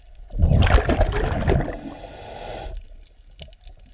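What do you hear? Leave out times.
Diver's regulator heard underwater.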